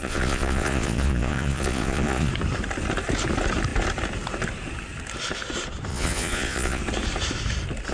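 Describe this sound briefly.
Electric mountain bike riding down a rough trail: tyres rumbling and clattering over rocks, roots and a wooden boardwalk, the bike rattling with each hit, with wind rumble on the microphone.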